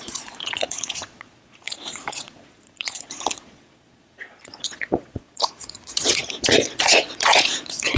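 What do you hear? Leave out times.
A Samoyed crunching and chewing dry kibble close to the microphone: dense runs of sharp crunches broken by a few short pauses.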